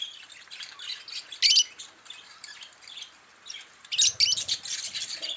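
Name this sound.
budgerigar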